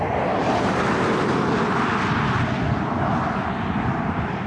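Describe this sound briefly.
Land Rover Defender 90 P300's 2.0-litre turbocharged four-cylinder petrol engine and tyres as the SUV drives away along the road.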